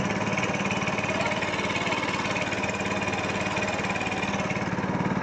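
A small boat engine running steadily at an unchanging speed.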